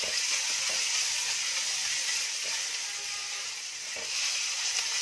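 Sliced onions sizzling steadily in hot desi ghee in a wok, softening, while they are stirred now and then with a silicone spatula.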